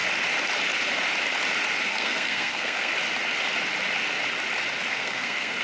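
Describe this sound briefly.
Audience applauding steadily: dense, continuous clapping.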